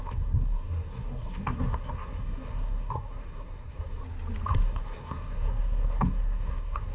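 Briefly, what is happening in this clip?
Wind buffeting the microphone in uneven gusts, over water sloshing against the hull of a small outrigger fishing boat, with a faint steady hum and scattered light clicks.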